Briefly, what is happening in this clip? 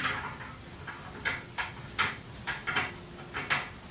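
Shop towel scuffing and rustling as it wipes a freshly soldered wire joint clean, in short, irregular strokes with light knocks and taps in between.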